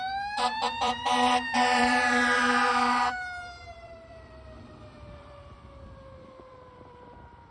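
Fire engine's air horns blasting in several short bursts over its mechanical Q siren, which winds up in rising pitch. The horns cut off about three seconds in, and the Q siren winds down in a long falling wail as the engine passes and draws away.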